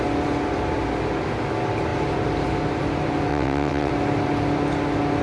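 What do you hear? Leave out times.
Heavy rain falling steadily, with a steady mechanical hum running through it.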